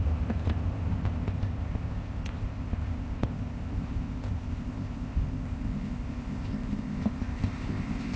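A 2024 GMC Sierra 1500 pickup's engine idling steadily, a low even rumble, with faint scattered ticks over it.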